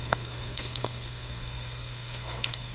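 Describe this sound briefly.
A handful of light clicks from a Moeller boat fuel-gauge sending unit's float, washers and wire arm being handled and slid by gloved hands.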